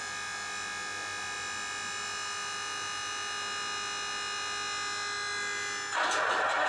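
Piko H0 Kaluga model locomotive's sound running as a steady hum with many even overtones. About five and a half seconds in, a louder, rougher noise starts suddenly and builds.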